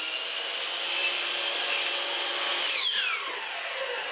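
Hitachi sliding compound miter saw running at full speed with a steady high whine as it cuts a ThermalBuck rigid-foam piece. The motor is switched off about three seconds in and winds down with a falling whine.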